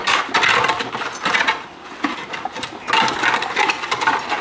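Iron crowbars and shovels striking and scraping broken rock and gravel: a rapid run of sharp clinks and knocks, in two spells with a short lull about one and a half seconds in.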